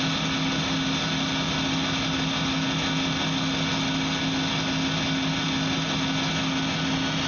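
Weber MK 1/1-1350 flow-through slag grinder running with its roller spinning: a steady machine hum with a higher whine over a hiss.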